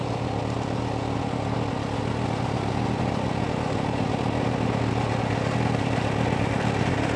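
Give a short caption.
Ogawa XT600 self-propelled flail mower's 420cc, 15 hp single-cylinder OHV engine running steadily as the mower mulches brush.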